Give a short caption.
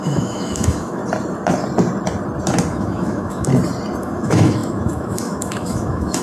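Scattered light clicks and taps of a screwdriver and fingers working screws out of a washing machine's front panel, over a faint steady background noise.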